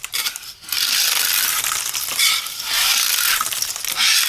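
Thin 3D-printed plastic being handled, crackling and rasping in two long stretches with a short break near the middle.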